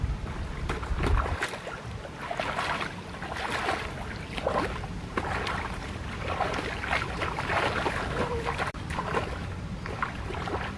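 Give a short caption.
Shallow stream water splashing and sloshing as people wade and grope along the muddy bottom with their hands, in many short irregular splashes.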